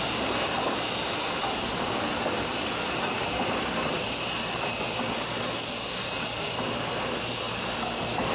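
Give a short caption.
1993 Sakurai SC 102 DX cylinder screen-printing press running at production speed: a loud, steady mechanical rushing hiss with a high, slightly wavering whine over it.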